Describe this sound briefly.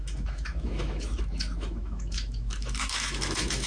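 Eating sounds close by.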